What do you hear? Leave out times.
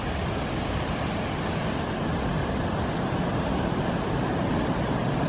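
Water from a high-volume flood release at Hitokura Dam (about 35 m³/s) pouring over the spillway weir into the stilling basin, making a steady, loud rush of falling and churning whitewater.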